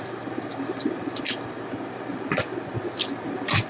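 Glossy basketball trading cards being flipped through by hand, each card sliding off the stack with a faint, sharp click. The clicks come a few at a time at irregular intervals, the loudest about three and a half seconds in.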